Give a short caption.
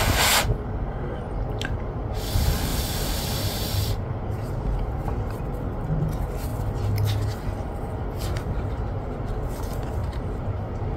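Two hissing blasts of compressed air.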